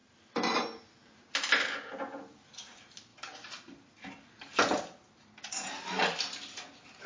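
Metal clanks and knocks from a heavy core-and-coil metal halide ballast being worked loose inside the fixture's metal housing and lifted out. There are sharp knocks about a half, one and a half and four and a half seconds in, and a run of clatter near the end.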